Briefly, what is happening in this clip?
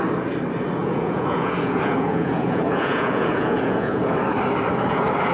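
Single-engine turboprop airplane on landing approach, its engine and propeller drone swelling steadily louder as it nears, with a steady low hum underneath.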